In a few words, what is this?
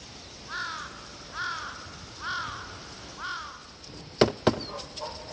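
crow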